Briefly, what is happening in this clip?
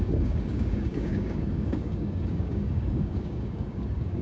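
Passenger train running at speed, heard from inside the coach: a steady low rumble with a few faint clicks.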